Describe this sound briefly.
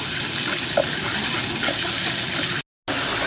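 Cleaver chopping on a wooden cutting board.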